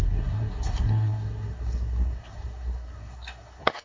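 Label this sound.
rumble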